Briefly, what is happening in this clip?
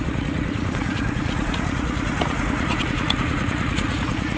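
A steady low mechanical drone, like an engine running, with a few faint knocks scattered through it.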